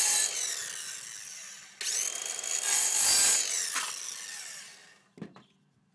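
Corded circular saw cutting a lengthwise slot in a plastic pipe. The motor runs loud and winds down with a falling whine, starts again suddenly about two seconds in for another pass, then spins down by about five seconds. A single thump follows.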